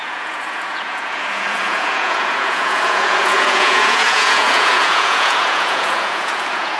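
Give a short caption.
Street traffic: a vehicle passing on the road.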